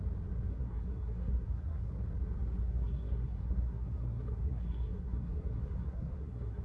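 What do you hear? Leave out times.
A steady low mechanical rumble with a faint hum.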